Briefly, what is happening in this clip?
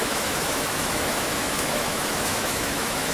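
Steady rain falling.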